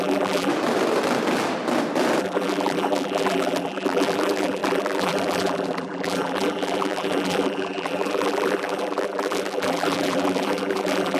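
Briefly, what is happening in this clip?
Mascletà firecrackers going off in a dense, unbroken barrage of rapid cracks and bangs, very loud.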